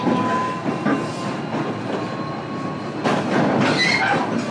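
JR Kyushu 305 series electric train running at speed, heard from inside a motor car: wheels clack over rail joints, with a dense run of clacks about three seconds in. A thin steady whine from the Toshiba VVVF inverter drive fades out about a second in.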